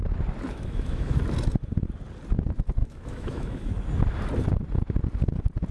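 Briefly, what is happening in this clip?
Wind buffeting the microphone and knobby tyres rolling fast over a dirt trail during a mountain bike descent. Frequent short knocks and rattles come from the bike going over bumps.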